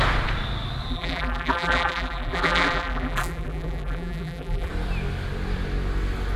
Firecrackers and fireworks, Matsu Pilgrimage Procession